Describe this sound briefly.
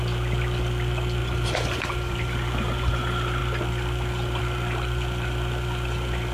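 Aquarium equipment running: a low steady electrical hum with faint trickling water from the tank's filter.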